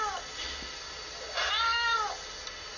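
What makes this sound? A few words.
cat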